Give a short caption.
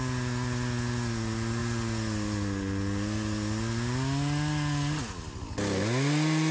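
Two-stroke chainsaw cutting through fallen aspen trunks and branches, its engine pitch rising and sagging again and again as it revs and loads in the cuts.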